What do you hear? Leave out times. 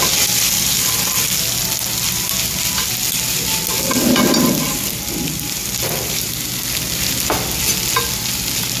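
Kkakdugi fried rice sizzling in a cast-iron pan while a metal spoon stirs and scrapes it.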